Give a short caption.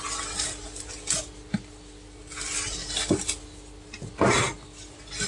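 Silicone spatula folding beaten egg whites into cake batter in a glass bowl: soft scraping swishes, with a few knocks against the glass.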